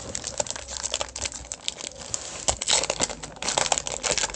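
Foil wrapper of a Pokémon booster pack crinkling as it is handled and opened, a dense crackle that grows louder in the second half.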